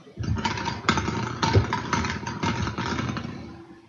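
Draw balls rattling and clattering against each other and a clear glass bowl as they are stirred by hand: a dense run of clicks lasting about three seconds that tails off near the end.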